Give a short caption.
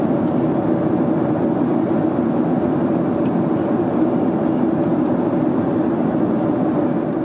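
Steady drone of a Boeing 737's jet engines and rushing airflow, heard inside the passenger cabin in flight.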